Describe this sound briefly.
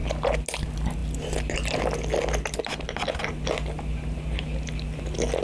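Close-miked chewing and mouth sounds of a child eating tteokbokki, chewy rice cakes in spicy sauce, with many small irregular clicks and smacks. A low steady hum sits underneath.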